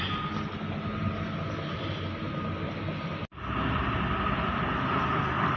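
Diesel engines of coal haul trucks running steadily. The sound cuts out for an instant about three seconds in, then comes back a little louder as a haul truck with a dump trailer pulls out onto the road.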